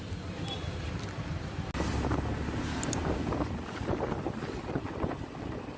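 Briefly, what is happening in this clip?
Wind buffeting the microphone: a steady low rumble with uneven gusty noise.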